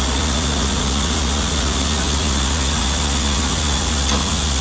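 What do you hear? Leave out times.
Steady loud rushing hum of the blower-fed wood turbo stoves that heat the big palkova pans, with a low drone and a faint high whine held throughout.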